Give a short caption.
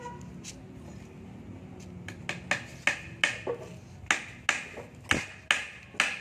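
Hammer nailing the boards of a small wooden stool.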